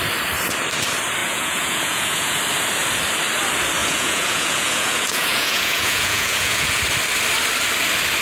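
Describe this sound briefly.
Small waterfall splashing into a rock pool: a steady rushing of falling water that grows a little louder.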